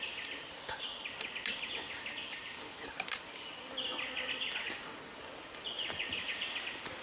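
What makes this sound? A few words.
insects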